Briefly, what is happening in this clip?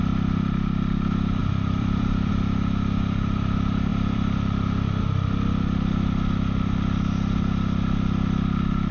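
Buell motorcycle engine running under way at cruising speed, heard from the rider's seat.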